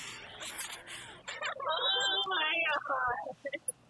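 Audio played through a Max/MSP pfft~ spectral frequency gate, with each frequency bin sliding on and off over two FFT frames. Partials still hop in and out, giving a warbling, bubbly processed tone that is loudest in the middle and breaks into scattered blips near the end. It opens with a short laugh.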